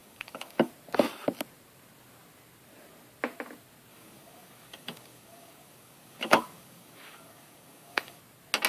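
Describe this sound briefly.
Irregular small clicks, taps and light rustles of hands handling a plastic Lego minifigure torso and a paintbrush over paper, with a few sharper taps among them.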